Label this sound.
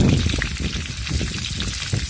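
frying oil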